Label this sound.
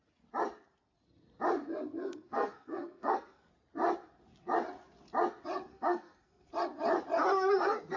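dog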